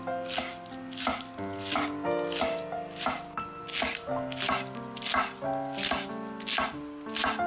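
Chef's knife chopping green onions on an end-grain wooden cutting board: a steady run of knife strikes on the wood, about three every two seconds.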